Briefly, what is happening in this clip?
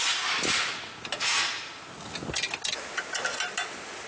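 Hand ratchet clicking in short irregular bursts and metal tools clinking as bolts are tightened by hand.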